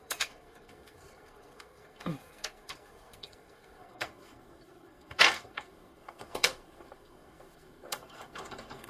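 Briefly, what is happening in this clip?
Scattered clicks, taps and light knocks from hands handling metal and plastic parts inside an opened Apple Lisa computer.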